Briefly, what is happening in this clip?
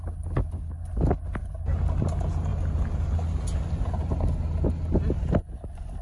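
A motor vehicle driving, with a loud steady low engine and road sound, wind buffeting the microphone, and scattered knocks and rattles.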